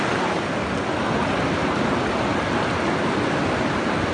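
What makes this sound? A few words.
river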